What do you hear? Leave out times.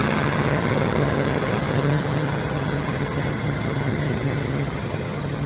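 Ocean surf washing in, with wind on the microphone.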